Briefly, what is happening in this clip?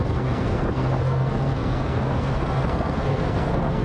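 Sport motorcycle engine running at road speed, with heavy wind rush over the camera microphone. The engine note steps up and down a few times.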